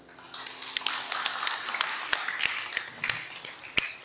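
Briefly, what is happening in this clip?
Audience applauding.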